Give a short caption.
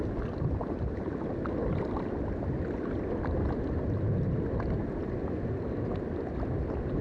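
Wind buffeting the microphone: a steady low rumble that rises and falls.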